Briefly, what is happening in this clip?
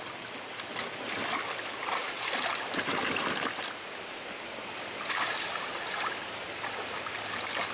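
Water splashing and sloshing in irregular bursts, with trickling between them.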